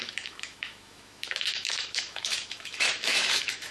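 Plastic wrapper of a pregnancy test being torn open and crinkled by hand. The crackling comes in a dense run starting about one and a half seconds in and lasts about two seconds.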